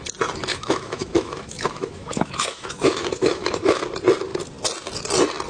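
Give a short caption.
Close-miked eating: continuous chewing and crunching of food.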